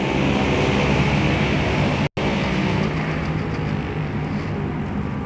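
Steady road traffic noise, with vehicle engines running close by. The sound drops out for an instant about two seconds in.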